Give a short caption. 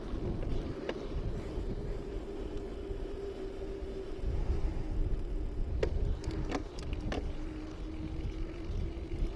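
Ride noise picked up by a camera mounted on a moving bicycle: low wind rumble on the microphone and road noise.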